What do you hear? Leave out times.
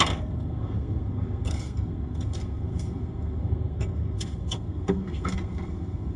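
Small metallic clicks and clinks of fishing tackle being handled while a rod is rigged. A handful of sharp ticks come scattered through.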